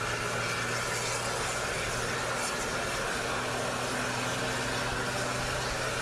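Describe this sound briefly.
Diesel tour bus engine pulling uphill under load, heard from close behind, mixed with a steady rushing noise.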